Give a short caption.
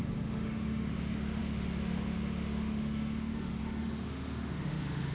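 Engine of a nearby motor vehicle running steadily amid street traffic.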